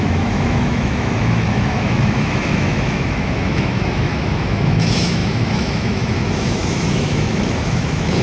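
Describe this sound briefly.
Steady traffic on a busy city road: motorcycles, cars and trucks passing with a continuous engine hum and tyre noise, and a few short high chirps now and then.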